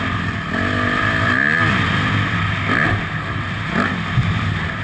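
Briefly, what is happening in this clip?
Motocross dirt bike engine revving up and dropping off again and again as it is ridden around the track, heard close up from the bike.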